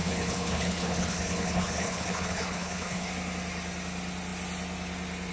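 GMC Yukon's V8 engine idling steadily, an even low hum with no revving.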